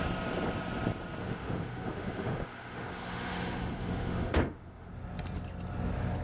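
Mazda RX-7 FD3S's twin-turbo two-rotor rotary engine idling steadily. About four and a half seconds in the bonnet slams shut with one loud bang, and after that the engine sounds muffled.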